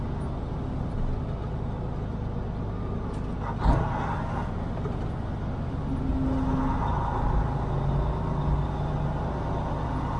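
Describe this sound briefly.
Semi truck's diesel engine running steadily at low speed.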